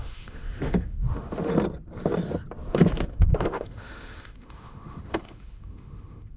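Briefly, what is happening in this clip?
Irregular knocks, clicks and rattles of fishing gear handled on a plastic fishing kayak: a fish lip-gripper, rod and lure knocking against the hull and deck while a landed barracuda is unhooked and laid down.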